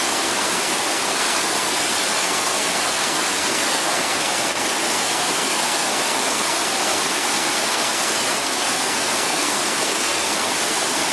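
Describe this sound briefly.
Loud, steady rush of whitewater rapids, crashing water filling the sound without a break.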